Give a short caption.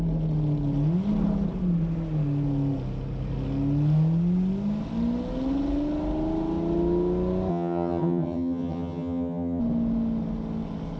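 Lamborghini Aventador SVJ's V12 through a loud Novitec aftermarket exhaust, driving at low speed in traffic. The engine note sags and rises with the throttle, with a couple of quick blips.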